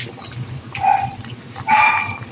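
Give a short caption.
Pork soup with string beans bubbling at a rolling boil in a frying pan, with many small pops.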